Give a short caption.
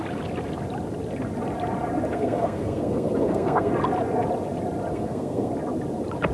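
Elephants swimming across a river: water sloshing and gurgling around their bodies, with occasional small splashes.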